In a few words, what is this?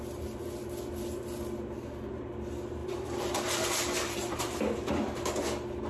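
seam roller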